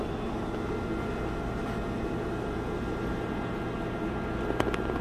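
EVAP smoke machine running a flow test into a truck's fuel tank system through the disconnected purge hose: a steady hiss and hum of air flow, with a few light clicks near the end.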